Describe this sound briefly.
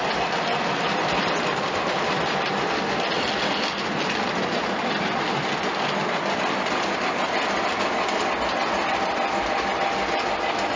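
Lionel O27 electric model trains running on three-rail track: a steady whir of the motors with the sound of metal wheels rolling over the rails, with no let-up.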